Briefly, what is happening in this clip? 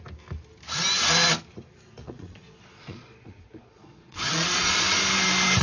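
Cordless drill driving a screw through a metal electrical box into plywood.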